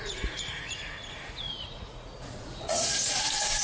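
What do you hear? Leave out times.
Birds chirping over a low background hum, with some brief crinkling and rustling.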